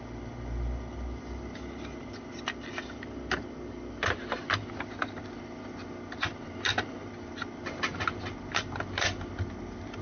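Plastic clicks and taps of a compact cassette being handled and pushed down into the cassette well of a Unitra ZRK MK 121 portable cassette recorder: a scattered run of short, sharp clicks from about three and a half seconds in, the loudest near the end, over a faint steady hum.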